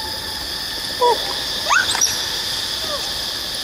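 A few faint, short chirping animal calls, about a second in and again a second later, over a faint steady insect hum.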